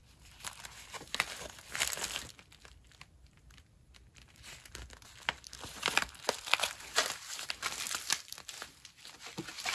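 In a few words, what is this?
food packaging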